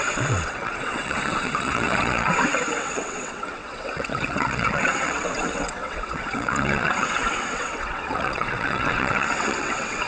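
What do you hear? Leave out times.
Scuba breathing heard underwater.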